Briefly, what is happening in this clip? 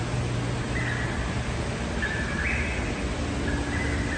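Steady low hum and hiss of the exhibit's aquarium pumps and filtration.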